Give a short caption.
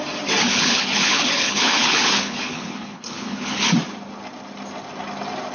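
Handling and peeling vegetables by hand: repeated rustling and scraping of onion skin and food.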